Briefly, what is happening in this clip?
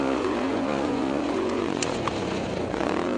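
A race quad's engine running hard under throttle in a desert race, with its pitch wavering up and down.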